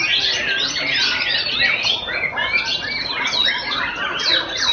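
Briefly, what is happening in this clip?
Many caged white-rumped shamas (murai batu) singing at once in competition: a dense chorus of rapid whistled phrases, chirps and trills, with some held high whistles now and then.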